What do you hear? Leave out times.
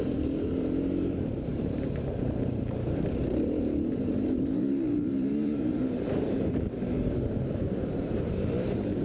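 Dirt bike engine, heard from on the bike while it is ridden around a motocross track. The engine note keeps rising and falling as the rider opens and closes the throttle and shifts through the corners.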